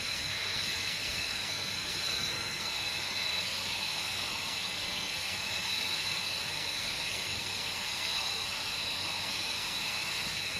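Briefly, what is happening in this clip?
F-22 Raptor's twin Pratt & Whitney F119 turbofan engines running steadily while the jet stands on the ramp. It is a loud, constant roar with a high-pitched whine.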